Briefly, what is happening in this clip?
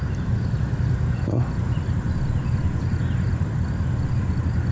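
Summer outdoor ambience.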